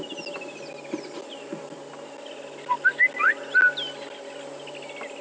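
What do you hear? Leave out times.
Wild birds calling in the bush: scattered chirps, whistles and falling trills.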